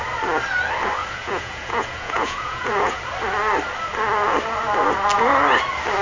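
Newborn wolf-dog puppy making a run of short squeaky whimpers and grunts, about three a second, each bending in pitch.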